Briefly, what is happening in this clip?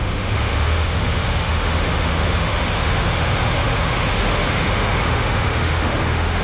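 Vintage tractor engines running steadily as a grey Ferguson and red Massey Ferguson tractors drive one after another through a shallow ford, with water splashing and rushing around their wheels.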